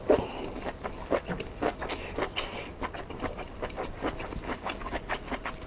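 Wet, crunchy chewing of beef tripe: a quick, uneven run of crunches and mouth clicks, several a second.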